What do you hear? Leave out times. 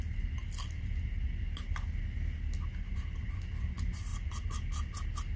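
Scattered small clicks and light metallic taps from handling air-rifle pellet tins and loading a 10-shot rotary pellet magazine.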